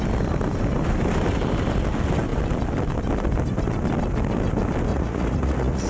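Loud, steady wind noise buffeting a camera microphone in skydiving freefall, as air rushes past the falling camera.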